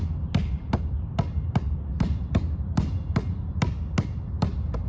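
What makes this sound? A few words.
basketball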